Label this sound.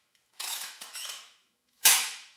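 dart blaster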